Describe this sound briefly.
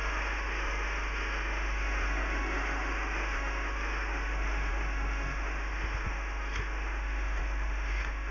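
Steady rushing ride noise of a San Francisco cable car, taken on a GoPro: wind rumble on the microphone and the car running on its tracks, with a few scattered clicks and clunks.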